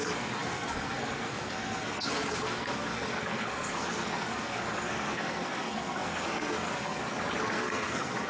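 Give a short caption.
Water trickling and running steadily in a saltwater aquarium, the ongoing sound of the tank's water circulation.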